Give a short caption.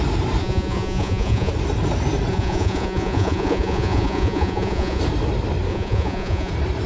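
Freight cars (gondolas, hoppers and a tank car) rolling past close by: a steady loud rumble of steel wheels on rail with clacking over the rail joints and a few brief high wheel squeals.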